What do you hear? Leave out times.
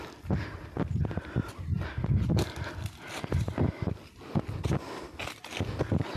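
Footsteps of people walking on a dry dirt footpath, an uneven run of short crunching steps with the rustle of dry grass and brush.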